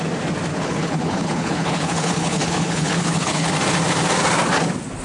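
Steam locomotive working hard close by: a rapid run of exhaust beats over a steady low drone, growing louder, then dropping away abruptly about five seconds in.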